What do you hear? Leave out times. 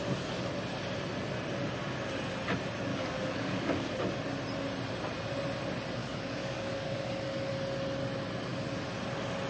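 Kobelco hydraulic excavator's diesel engine and hydraulics running steadily while it works in a river.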